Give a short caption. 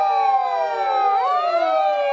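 Sirens of several Japanese fire engines and police cars sounding together as the column drives past.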